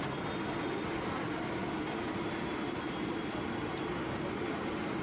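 Masala wadas deep-frying in a large kadai of hot oil: a steady sizzle over a constant low rushing noise, with a light metal click about four seconds in.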